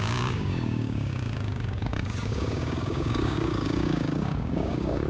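Several KTM enduro dirt bike engines running close by, idling with revs rising and falling as one rider moves off beside the camera bike.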